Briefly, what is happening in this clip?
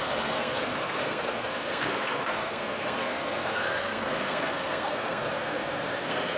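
Steady rushing, bubbling noise of a large aluminium pot of biryani masala at a rolling boil over a cooking fire.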